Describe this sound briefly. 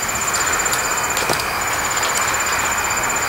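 A cricket trilling: one steady, high, finely pulsed tone.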